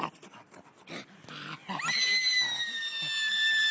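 A few short, rough animal-like growls from a masked prankster. About halfway through, a woman breaks into one long, high-pitched scream that holds and slowly sinks in pitch.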